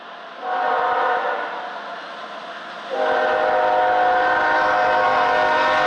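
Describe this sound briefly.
CSX GE freight locomotive's air horn sounding a chord of several notes for a grade crossing.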